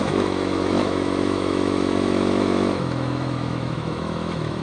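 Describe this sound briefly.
Dirt bike engine running hard on a trail ride, its pitch climbing as it revs up through the gears and dropping as the throttle eases, over and over.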